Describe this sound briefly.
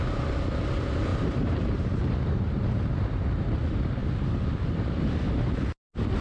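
Heavy wind buffeting on the microphone of a motorcycle at road speed, with the Kawasaki KLR 650's single-cylinder engine faintly beneath as a steady hum.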